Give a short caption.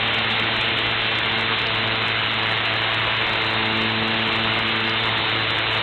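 Onboard sound of a HobbyZone Super Cub LP radio-control model plane in flight: its electric motor and propeller running with a steady hum, under a loud rush of air.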